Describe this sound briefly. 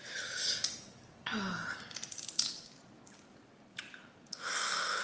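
Boiled crawfish being cracked and peeled by hand.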